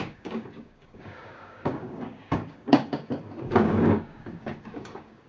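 Handling noises on a desk: a string of clicks and knocks, with a brief rustle about three and a half seconds in, as a book and an aluminium case are handled.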